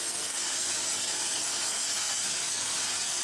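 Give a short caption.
Automatic nail polish filling and capping machine running: a steady hiss with a faint hum underneath.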